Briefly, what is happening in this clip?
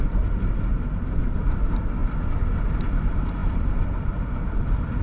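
Car ferry Konpira 2's engines giving a steady low rumble as the ship gets under way and pulls away from the quay, with a fainter hum above it.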